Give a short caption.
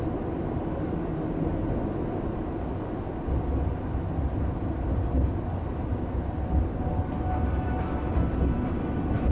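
Interior running sound of a Heathrow Express Class 332 electric train in the tunnel between Heathrow Central and Terminal 5: a steady rumble of wheels on rail with motor hum.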